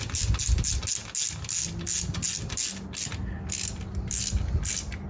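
Small hand ratchet clicking steadily, about four pawl clicks a second, as it snugs down an LS rocker arm bolt before torquing.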